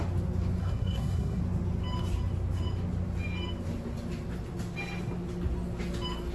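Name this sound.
bus engine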